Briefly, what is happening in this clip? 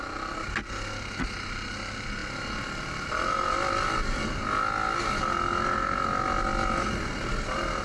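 Dirt bike engine running under throttle as it is ridden, revving up and easing off.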